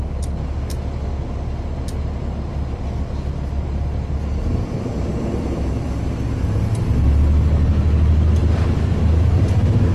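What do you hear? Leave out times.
Caterpillar C13 diesel engine of a NABI 416.15 transit bus, heard on board from the rear seats, running steadily under way with a deep rumble and a few light rattling clicks.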